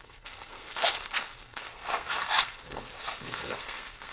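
Bubble wrap rustling and crinkling as it is handled, in a few short bursts about one and two seconds in.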